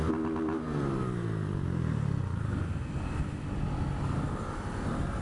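Honda motorcycle engine heard from the rider's seat, its revs falling smoothly over the first two or three seconds as the throttle comes off, then running on at a lower, steady pace.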